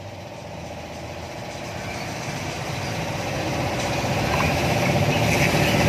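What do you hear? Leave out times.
An engine or motor running steadily with a low hum, growing gradually louder.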